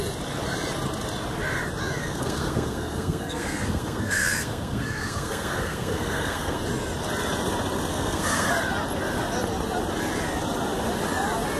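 Crows cawing over and over, short calls about once or twice a second, over a steady low rumble.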